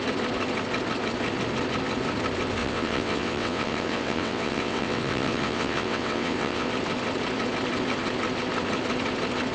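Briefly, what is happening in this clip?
Toko 810 small offset printing press running steadily, with a fast, even mechanical clatter.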